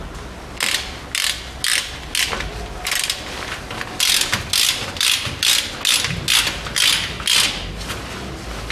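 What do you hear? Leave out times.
Hand socket ratchet clicking as the filler plug is wound back into the rear axle differential after an oil change.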